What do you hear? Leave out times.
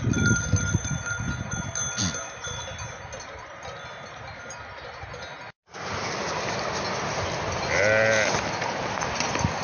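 A flock of sheep and goats on the move, bleating now and then, with bells on the animals ringing and clinking throughout.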